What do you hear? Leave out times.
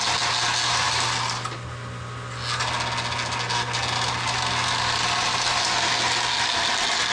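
Lionel motorized fire car running on its newly replaced drive-wheel belts: a steady small electric motor hum with the wheels rattling along steel three-rail track.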